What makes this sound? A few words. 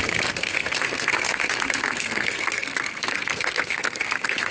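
applause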